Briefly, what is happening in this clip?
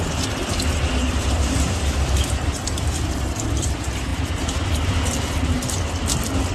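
Tap water running and splashing into a stainless steel sink, with knife scraping and splashing as fish are scaled and rinsed under the stream. A steady low rumble runs underneath.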